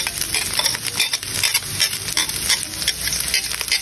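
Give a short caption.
Ground meat frying and sizzling in a steel wok while a metal spoon stirs it, scraping and clicking rapidly against the pan.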